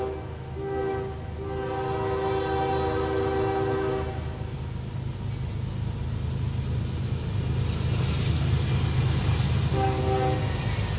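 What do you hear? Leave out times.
Diesel freight locomotive's air horn sounding a long, a short and a long blast.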